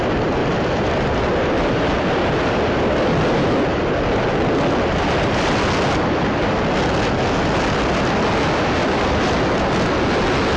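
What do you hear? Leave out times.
Heavy wind buffeting on the microphone while riding a small Chinese moped-scooter, with its engine running underneath.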